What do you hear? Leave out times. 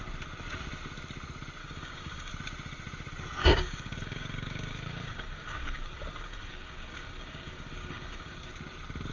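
BMW F650GS motorcycle riding a rocky dirt trail, its engine running steadily under rattle and rumble from the rough ground.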